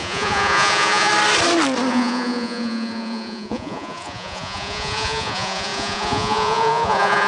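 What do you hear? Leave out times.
Porsche 911 GT3 Cup rally car's flat-six engine at full throttle, the revs climbing again and again and dropping sharply at each upshift.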